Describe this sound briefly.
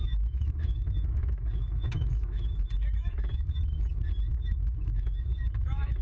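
Inside a car caught in a tornado, a steady low rumble of wind against the cabin, with sharp knocks of debris striking the body and the cracked windshield.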